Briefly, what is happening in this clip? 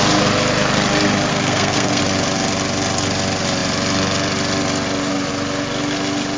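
A home-built radio-controlled robot's motor running steadily as a droning hum.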